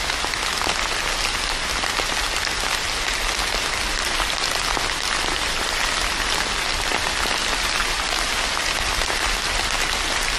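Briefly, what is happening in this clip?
Steady rain falling, an even hiss dotted with many separate drop ticks.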